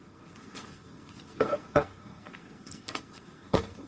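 About five short, light knocks and clicks, the loudest near the end, from a plastic container and pot being handled while fresh noodles are dropped into boiling water.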